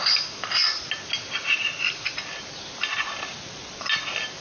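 Spoon scraping and clinking against a small tea pan as asafoetida-infused oil is poured out of it into a bowl of pickle mix: a series of light scrapes and taps, with a sharper clink a little after four seconds in.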